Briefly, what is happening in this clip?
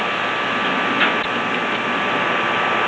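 Small gas burner hissing steadily under the work, with a few sharp metal clicks as vice grips hold and shift the hot aluminum part over the flame.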